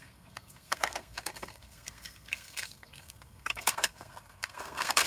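Irregular crackling and clattering of plastic toy trucks being handled and pulled out from among dry leaves and twigs, with scattered clusters of sharp clicks and the loudest ones about three and a half seconds in and near the end.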